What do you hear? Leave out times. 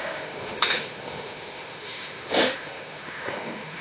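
Spatula scraping and knocking in a frying pan while pieces of fried fish are lifted out: a few separate scrapes and clinks, one ringing briefly.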